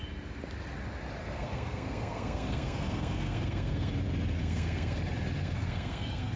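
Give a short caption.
Road traffic passing: a low engine rumble that swells and fades.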